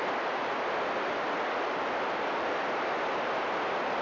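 Loud, steady hiss of static from an FM radio receiver with no signal coming in: the gap between the International Space Station's voice transmissions.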